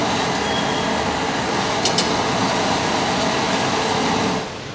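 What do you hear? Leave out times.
Gas stove burner flame rushing steadily under a roti, with a few sharp clicks of metal tongs against the burner grate.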